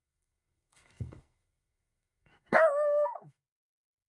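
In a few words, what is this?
dog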